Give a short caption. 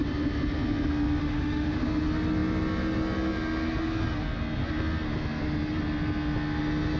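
Yamaha R3's parallel-twin engine running hard at high revs under steady throttle, its pitch stepping down and back up a few times. Heavy wind rush runs underneath.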